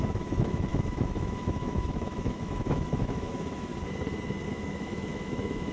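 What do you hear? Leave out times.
Steady engine and rotor noise from the aircraft carrying the camera, heard from on board: a low constant rumble with a thin steady whine over it.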